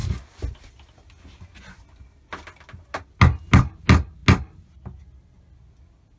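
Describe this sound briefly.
A hammer striking a wooden tapping block to knock click-together vinyl flooring planks tight. It comes as two runs of four quick taps.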